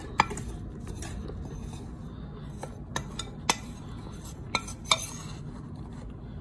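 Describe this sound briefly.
A spoon scraping and clinking against a glass baking dish while scooping crumbled cornstarch.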